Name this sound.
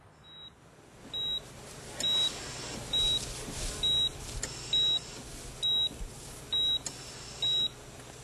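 patient monitor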